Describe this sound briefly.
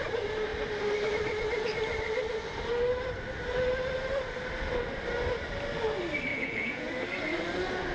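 Electric go-kart motor whining, its pitch rising and falling as the kart speeds up and slows through the corners, over a low rumble.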